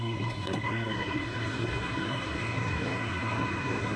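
Queensland Rail electric multiple-unit train rolling into the station, with a low rumble under a steady whine from its traction motors. A single sharp knock comes just under a second in.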